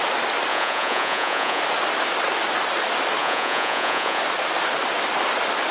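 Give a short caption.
Small waterfall cascading over rocks in a desert wadi, a steady rush of falling and splashing water.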